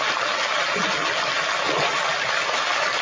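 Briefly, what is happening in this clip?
Pieces of duck meat sizzling steadily in hot oil in a pot as they sear and firm up.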